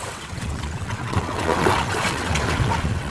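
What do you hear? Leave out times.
A horse wading through belly-deep pond water, the water sloshing and splashing faintly around its legs.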